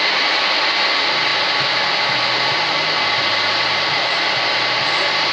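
A steady, even hiss at a constant level, like air rushing.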